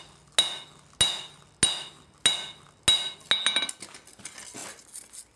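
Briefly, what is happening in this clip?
Hand hammer forging a red-hot steel blade on an anvil.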